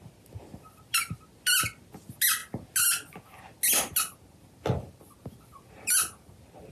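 Squeaky dog toy squeezed in about seven short, sharp squeaks in quick succession as a dog chews it, with soft rustling and bumps of a blanket between them.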